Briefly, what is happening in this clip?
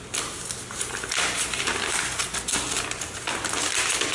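Paper crackling and rustling in irregular clicks as a folded note is handled and opened.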